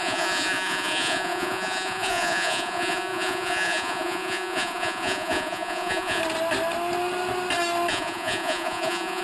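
Dr. Tech CS-020 commercial blender's motor running at speed, its whine wavering in pitch under load as the blades chop up a stick of wood. Wood pieces knock and rattle against the blades and jar, and the knocks come thick and fast in the second half.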